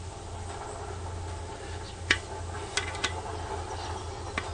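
A few short, sharp metal clicks of a spanner working the rusted flange bolts of a water-pump pressure tank, the loudest a little over two seconds in, over a faint steady low hum.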